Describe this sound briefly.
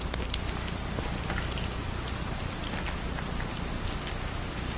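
Yorkshire terrier mother and her month-old puppies making small mouth sounds.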